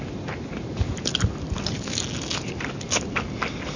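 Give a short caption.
Close-miked eating: crisp bites and chewing of breaded, deep-fried cheese tonkatsu, many crunches in a row.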